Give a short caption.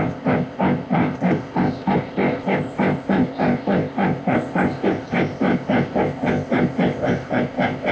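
Steam locomotive working hard: a steady run of exhaust chuffs that quicken as it gathers speed.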